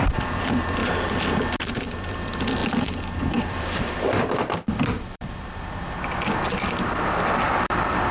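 Small-engine parts clinking and tapping: a connecting rod and piston handled and fitted onto a steel crankshaft held in a vise, giving scattered light metal clicks at an irregular pace.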